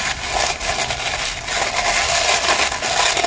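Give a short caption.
Tissue paper crinkling and rustling as it is pulled open by hand, in a rapid run of short, irregular crackles.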